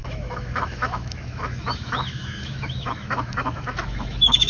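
Ducks quacking repeatedly. A steady high-pitched whir starts near the end.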